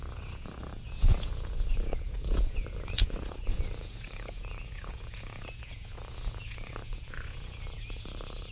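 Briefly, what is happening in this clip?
Cat purring close to the microphone, a steady low rumble, with scattered small rustles and taps.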